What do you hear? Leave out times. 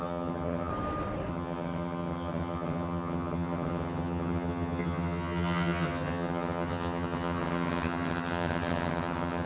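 Steady background noise of a large exhibition hall.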